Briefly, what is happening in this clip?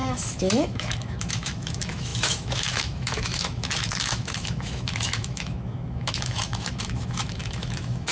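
Small clear plastic bag crinkling in the hands as it is handled and opened to get at the little white pompom balls, in many short irregular crackles.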